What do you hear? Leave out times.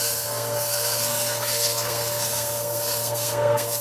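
Hand tools and parts being handled on an automatic transaxle's aluminium valve body: a ratchet turning bolts, with scraping and rubbing as parts are fitted. Under it runs a steady machine hum with a few fixed tones.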